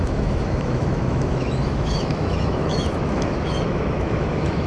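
Steady wind rumble on the microphone, with a few faint, short, high chirps about two to three seconds in.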